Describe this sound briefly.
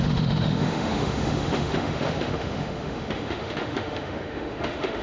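A Class 31 diesel locomotive.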